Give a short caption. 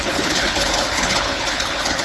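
G scale model Amtrak locomotive and passenger cars running along garden railway track, a steady rolling rumble with many sharp clicks of the wheels over the rail joints.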